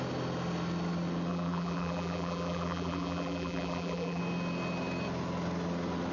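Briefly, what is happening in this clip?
Cessna 180 floatplane's six-cylinder Continental engine and propeller running steadily, heard inside the cabin.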